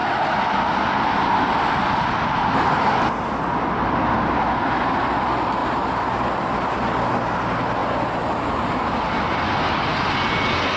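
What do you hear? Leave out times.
Jet airliners passing low on approach to land: a loud, continuous engine roar.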